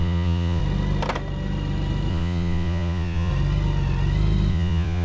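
BMW touring motorcycle's engine idling steadily, with one sharp click about a second in.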